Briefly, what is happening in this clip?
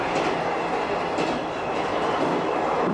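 Diesel railcar running along the line, heard from beside the driving cab: a steady engine hum under continuous rolling rail noise, with the wheels clicking over rail joints now and then.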